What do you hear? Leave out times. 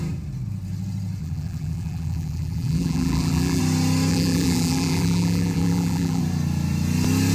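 The engine of a lifted full-size SUV revving hard over and over.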